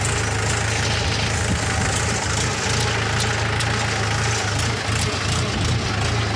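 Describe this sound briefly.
Tractor diesel engine running steadily while driving, a strong low drone with a broad hiss over it, heard from the driver's seat.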